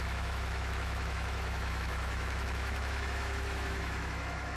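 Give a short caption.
Torpedo 45 tractor's diesel engine running steadily under load, pulling a two-furrow plough through dry ground, heard from inside the cab.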